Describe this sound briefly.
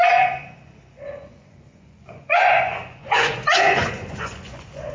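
A small black-and-white dog barking.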